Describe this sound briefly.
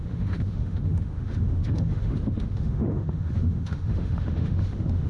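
Wind rumbling on a bow-mounted camera microphone over the splash and swish of paddle blades on a surfski being paddled forward, stroke after stroke, with water running along the hull.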